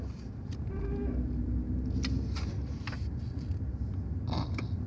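Steady low rumble of a car's cabin on the move, with a few short crisp rustles and clicks as the paper pages of a picture book are handled and turned.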